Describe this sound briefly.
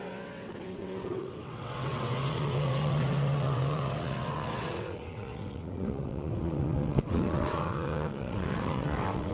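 Off-road race trucks' engines revving hard as they race past on a dirt track, the pitch rising and falling through gear changes and corners, with several engines overlapping.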